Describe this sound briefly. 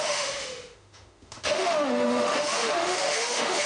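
Hand-held immersion blender puréeing skinned morcilla (blood sausage) with a little milk in its plastic beaker. After a few scattered knocks.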